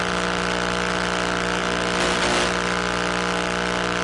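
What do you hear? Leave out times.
Electric motor and propeller of an FPV model plane in flight, heard through the onboard camera's microphone as a loud, steady drone.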